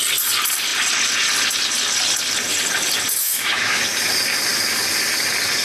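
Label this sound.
steam wand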